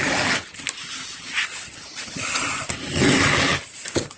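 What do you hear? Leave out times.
A thin lace drawn through a leather handle wrap and pulled tight, stitch after stitch.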